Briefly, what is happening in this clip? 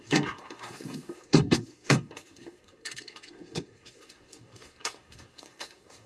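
Wooden boards of a cargo platform being shifted and set into place: scattered light knocks, taps and scrapes of wood on wood.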